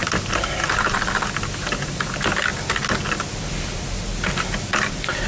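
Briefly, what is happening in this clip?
Computer keyboard typing: faint, irregular keystrokes as a terminal command is entered.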